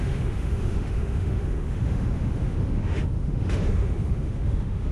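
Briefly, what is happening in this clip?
Wind buffeting the microphone of a moving bicycle rider, a heavy steady rumble, with a faint hum underneath that slowly drops in pitch.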